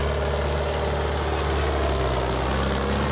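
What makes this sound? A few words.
tractor engine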